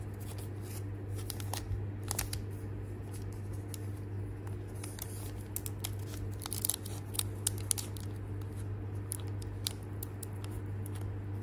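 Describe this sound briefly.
Foil booster pack wrapper crinkling and tearing as fingers work it open.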